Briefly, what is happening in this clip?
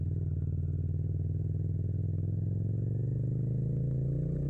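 Yamaha MT-07's 689 cc parallel-twin engine and exhaust at low riding speed, revs rising and falling with several short breaks as the throttle is opened and closed.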